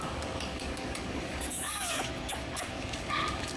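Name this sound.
puppy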